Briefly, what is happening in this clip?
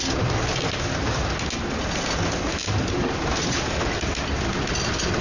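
Train running along the line, heard from the cab: a steady low rumble of wheels on rail, broken by frequent short rattles and clicks.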